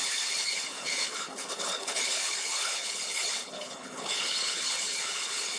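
Passenger coaches of a steam-hauled train rolling past on a curve, their steel wheels squealing against the rails with a steady rumble of running gear underneath.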